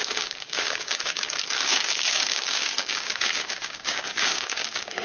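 Thin plastic packaging bag crinkling as it is handled and pulled open: a dense, crackly rustle of many small clicks, loudest about two seconds in.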